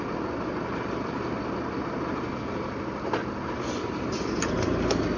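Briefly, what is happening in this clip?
Street traffic heard from a moving bicycle, mainly a lorry's engine running just ahead.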